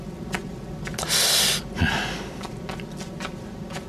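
A sharp click, then about half a second of loud hiss like a forceful breath or whoosh, followed by a short low grunt that drops in pitch; a few faint ticks after.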